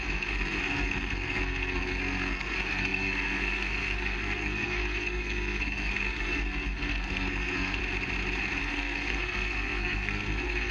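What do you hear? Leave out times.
Half-scale dirt late model race car's small engine running under racing load, heard from a camera mounted on the car's roof. It is steady and loud, its pitch wavering slightly through the turns, with low wind rumble on the microphone.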